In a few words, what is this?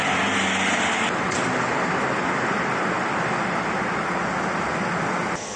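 ambience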